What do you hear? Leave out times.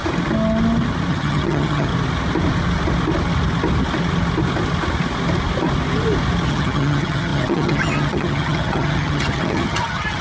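A heavy truck's diesel engine runs steadily as a recovery crane slowly winches an overturned tipper truck upright.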